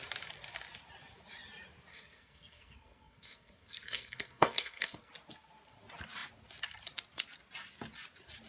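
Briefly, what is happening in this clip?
Aerosol spray paint can hissing in short bursts, among scattered clicks and the crinkle of a sheet being handled and pressed onto the painted surface.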